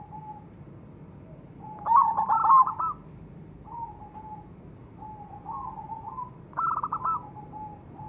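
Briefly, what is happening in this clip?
Zebra dove (perkutut) cooing.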